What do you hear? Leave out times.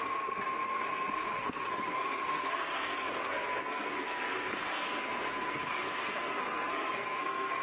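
Bicycle riding noise picked up by a camera mounted low beside the wheel: tyres rolling on asphalt and wind rushing over the microphone, with a steady high whine.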